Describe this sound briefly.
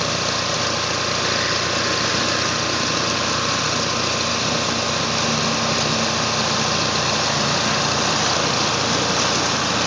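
A small boat's motor running steadily: a constant engine drone that does not rise or fall.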